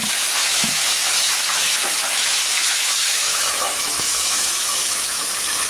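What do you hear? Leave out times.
Hot oil sizzling steadily as whole plucked egrets deep-fry in a small wok on a portable gas stove.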